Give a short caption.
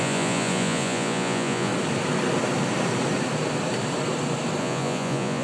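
Surf on a bay shore: a series of waves breaking and washing onto a rock-lined shoreline, a steady rush of water throughout.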